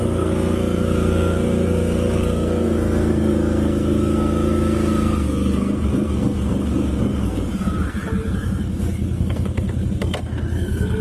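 Can-Am Renegade ATV engine running at steady high revs under way, then dropping about five seconds in to lower, uneven running with a choppy pulse, and picking up slightly again near the end.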